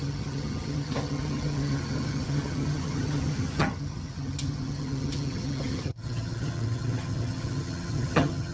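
A few sharp knocks over a steady low hum. The hum grows much louder after a sudden break about five and a half seconds in.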